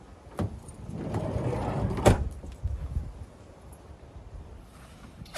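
A minivan's sliding side door rolls along its track for about a second and slams shut with a bang. Near the end comes a second, louder thud of a car door being shut.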